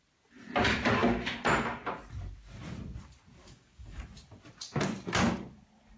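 Bumps and rustling of a desk chair and bedding being handled, in two louder clusters, about half a second in and about four and a half seconds in.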